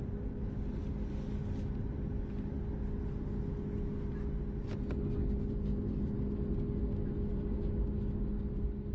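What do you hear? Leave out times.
Cabin noise of a Boeing 737 MAX 8 taxiing slowly, its CFM LEAP-1B engines at taxi idle: a steady hum over a low rumble.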